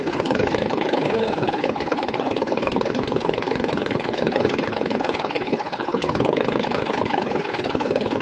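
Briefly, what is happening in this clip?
Suzuki DF2.5 four-stroke single-cylinder outboard engine running steadily at idle, freshly re-jetted with a larger main and pilot jet, while its idle mixture screw is being set.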